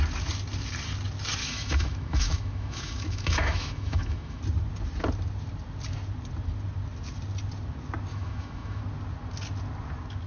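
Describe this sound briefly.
A few sharp, irregular knocks of a chef's knife trimming celery on a wooden cutting board.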